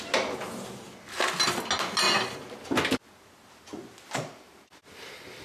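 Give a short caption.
Kitchen handling noise: cupboard and refrigerator doors, containers and a stainless steel mixing bowl knocking and clattering in irregular bursts.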